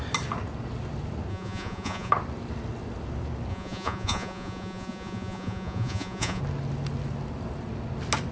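Chopsticks clinking against a ceramic bowl while stirring egg into cooked instant ramen noodles: scattered single taps, with a quick run of three near the end.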